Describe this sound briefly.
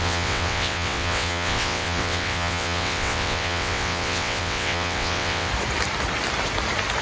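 Steady rain falling, with the ticks of single drops standing out here and there.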